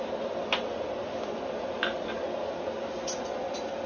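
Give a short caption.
A steady roar of workshop background noise, with a couple of faint light clicks and several short scraping hisses as tools are handled on the anvil.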